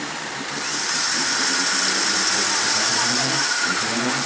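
4x4 SUV engines running hard in a fast, muddy river, growing louder, with water churning and spraying off the spinning wheels over the rush of the flood.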